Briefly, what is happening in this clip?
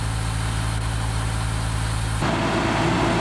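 The engine of a REED A30HP trailer-mounted concrete pump runs steadily while it pumps pea-gravel concrete.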